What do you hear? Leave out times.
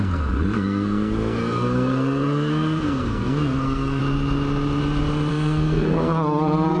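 Kawasaki motorcycle engine pulling hard through the gears. Its pitch climbs.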